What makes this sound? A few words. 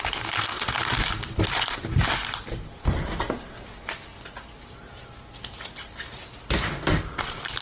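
card packs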